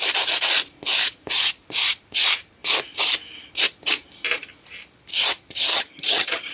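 Short rasping strokes of a nail buffer block rubbed back and forth across a plastic artificial nail tip, about two a second, quicker near the start and end, with a brief pause a little past the middle. The buffing takes the shine off the tip so the polish will adhere.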